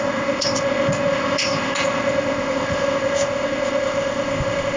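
Steady electrical hum with several overtones, and a few short faint clicks of parts being handled in a truck's engine bay, the clearest three between a half and two seconds in.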